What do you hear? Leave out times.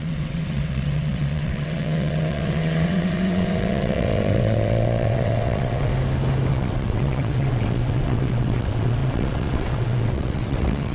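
Motorcycle engine running at a steady cruise under wind and road noise.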